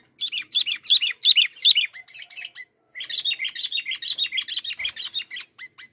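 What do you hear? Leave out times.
Sooty-headed bulbul (kutilang) giving noisy bursts of quick, chattering calls.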